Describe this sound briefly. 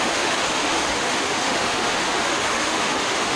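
Heavy rain falling steadily on a river and the moored boats on it, a dense even hiss with a few sharper drop ticks.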